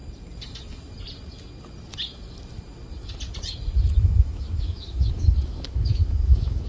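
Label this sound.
sparrow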